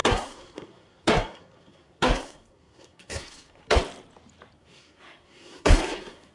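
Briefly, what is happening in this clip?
Seven heavy, sharp blows as a body is bludgeoned again and again with an object swung by hand.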